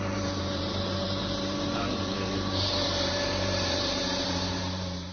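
A small gas engine running steadily at high speed: an even drone with a loud rushing hiss over it, fading out about five seconds in.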